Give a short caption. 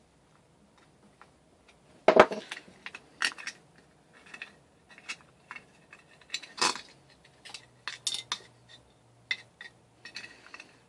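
Metal engine parts and tools clinking and knocking irregularly while a small 3 hp engine is being fitted back together by hand.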